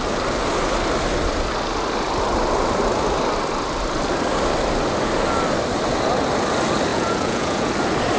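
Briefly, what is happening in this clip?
Steady rushing noise of hot-air balloons being inflated and heated, with propane burners and inflator fans running, and crowd voices mixed in.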